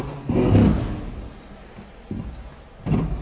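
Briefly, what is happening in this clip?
Piano bench being adjusted and shifted on the stage: a few low thuds and creaks.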